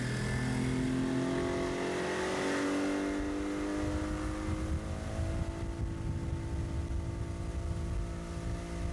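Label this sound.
outboard motor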